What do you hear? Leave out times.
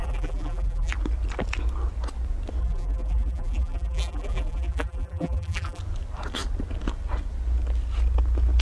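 Close-up mouth sounds of someone eating a chocolate-shaving-coated cream cake: biting and chewing, with crunching and many short wet clicks and smacks scattered throughout, over a steady low hum.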